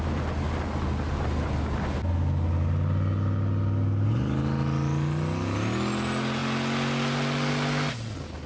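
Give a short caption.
Turbocharged 5.3-litre LM7 V8 in a 1941 Chevrolet Master Deluxe, heard from inside the cabin.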